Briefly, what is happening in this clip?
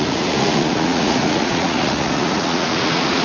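Wind buffeting the camera's microphone.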